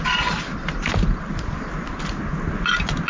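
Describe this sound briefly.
Irregular sharp knocks and clicks of objects being handled.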